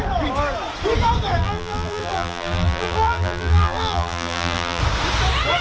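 Several people's voices talking and calling out over one another, too jumbled to make out, with wind rumbling on the microphone.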